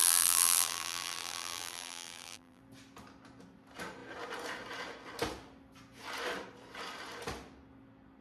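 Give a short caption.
Cordless angle grinder cutting off a steel pin: a few short bursts.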